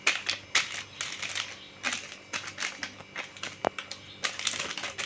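Plastic ice-cream bar wrappers crinkling as they are handled, a quick irregular run of sharp crackles and clicks.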